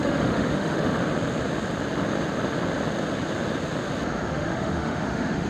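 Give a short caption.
Small gas backpacking stove burner running under a pot with a steady, loud rushing noise.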